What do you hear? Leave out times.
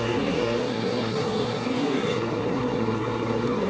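McLaren P1's twin-turbo V8 idling steadily.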